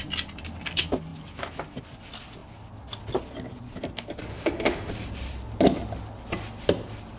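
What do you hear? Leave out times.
Irregular light clicks and taps of a pressed-steel Mini Tonka toy cab and its small plastic parts being pried apart and handled, with knocks as pieces are set down on the bench.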